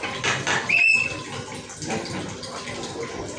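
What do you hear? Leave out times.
Javan myna (jalak kebo) calling in short bursts with pauses between.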